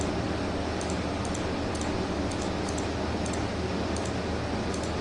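Light, irregular clicks of a computer keyboard and mouse as IP addresses are typed into form fields and boxes are ticked, over a steady low background hum.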